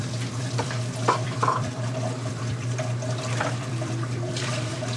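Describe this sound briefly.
Dishes and cutlery clattering in a stainless-steel kitchen sink, with water running, over a steady low hum. The clatters come in bunches.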